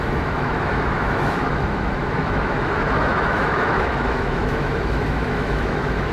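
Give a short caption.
Cabin noise inside a moving Class 156 Sprinter diesel multiple unit: the underfloor Cummins diesel engine and the wheels on the rails make a steady rumble.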